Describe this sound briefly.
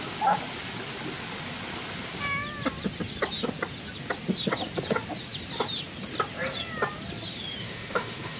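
A flock of chickens clucking in short, separate calls.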